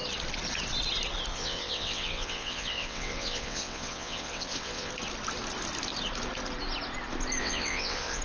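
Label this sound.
birds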